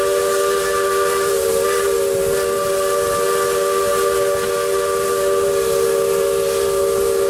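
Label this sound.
steam whistle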